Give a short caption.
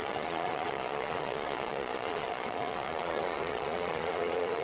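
M35A2 2½-ton military truck's multifuel inline-six diesel running as the truck drives, heard from inside the cab.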